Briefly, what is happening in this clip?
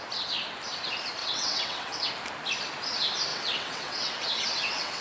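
Small songbirds chirping busily.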